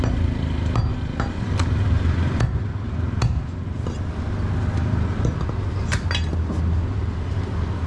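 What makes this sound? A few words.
meat cleaver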